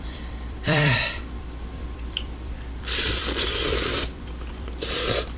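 A person slurping instant ramen noodles off a ladle, with two loud slurps: a long one about three seconds in and a shorter one about two seconds later. Light chewing clicks follow, and a short low hum of the voice comes about half a second in.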